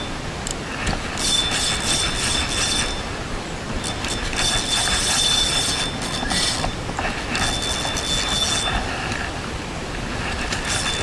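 Pflueger spinning reel being cranked in four or five short bouts, its gears and anti-reverse giving a high, rattly whirr that stops and starts again.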